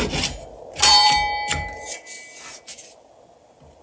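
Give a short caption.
Hand saw cutting through a wooden block in rapid back-and-forth strokes.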